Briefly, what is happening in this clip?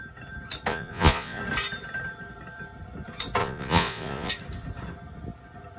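Flywheel-driven mechanical punch press with a V-shaped shear blade chopping steel angle iron.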